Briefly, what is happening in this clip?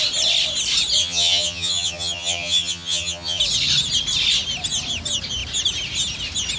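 Blackbird nestlings begging, a dense, unbroken chorus of rapid high squeaky calls while the adult stands at the nest.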